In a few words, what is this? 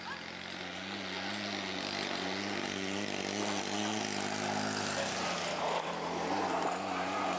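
lure machine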